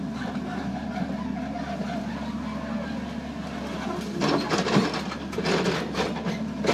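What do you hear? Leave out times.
Foton FR150-7 crawler excavator's diesel engine running under load, with a steady high whine over its drone.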